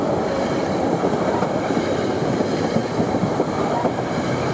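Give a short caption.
NJ Transit commuter train arriving.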